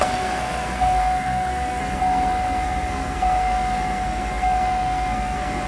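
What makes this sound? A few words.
car engine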